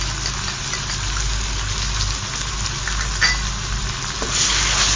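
Onion paste, garlic and ginger paste sizzling in hot oil in a wok while a wooden spatula stirs them. The sizzle grows louder about four and a half seconds in, with one sharp click about a second before that.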